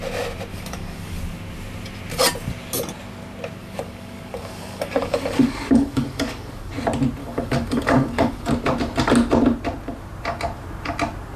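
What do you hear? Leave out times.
Wooden workpieces being handled: a series of separate knocks and clicks.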